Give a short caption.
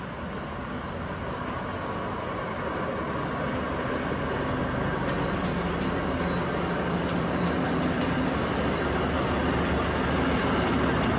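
State Railway of Thailand diesel-hauled passenger train running past, the sound of the engine and the wheels on the rails growing louder as it nears.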